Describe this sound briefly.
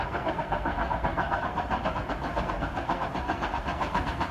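Distant narrow-gauge steam locomotive No. 482, a K-36 2-8-2, working as it pulls out.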